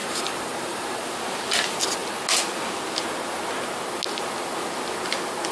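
A few short sharp clicks and taps from a laptop key being pressed to start the cube timer's inspection and a plastic 3x3 Rubik's cube being picked up and handled. The loudest click comes about two seconds in, another about three and a half seconds in, over a steady quiet room hiss.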